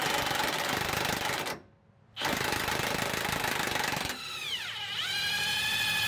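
Cordless impact wrench hammering on a bolt on the truck's rear axle, in two bursts with a short pause about two seconds in. Past the middle the hammering gives way to a smooth motor whine that dips in pitch and comes back up: the bolt has broken loose and is spinning freely.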